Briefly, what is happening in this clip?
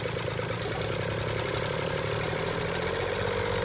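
Mitsubishi L3E three-cylinder diesel engine running on a stand with its rocker gear exposed.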